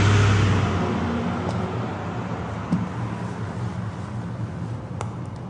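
A car driving off, its engine and road noise fading away over the first two seconds and leaving a low steady hum.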